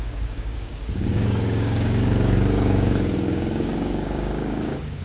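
A motor vehicle's engine passing by, swelling in under one and a half seconds in and fading out near the end.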